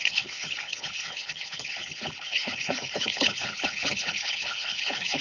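Slime being stirred with a little water in a bowl: a continuous run of small irregular scrapes and wet clicks against the bowl.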